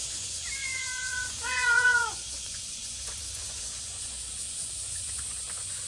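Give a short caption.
Cats meowing: about five separate drawn-out meows, some sliding down in pitch and some rising.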